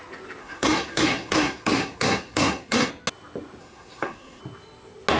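Claw hammer striking a drill bit stuck in a plywood board to knock it loose. A quick run of about eight blows comes at roughly three a second, then a pause with a couple of light taps, then three more blows near the end.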